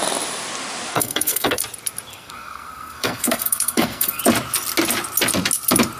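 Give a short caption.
A sleeping pug snoring in slow breaths.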